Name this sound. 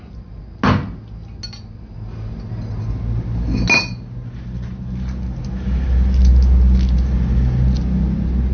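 metal pipe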